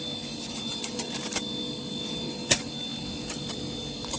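Kitchen knife cutting the core and seeds out of a hand-held apple: a few faint sharp clicks and crunches, the clearest one about two and a half seconds in, over a faint steady hum.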